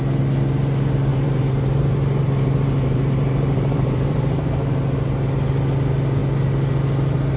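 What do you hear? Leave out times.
Robinson R44 Raven II helicopter's six-cylinder Lycoming engine and rotors running steadily at take-off power, heard from inside the cabin as a loud, even drone with a strong low hum.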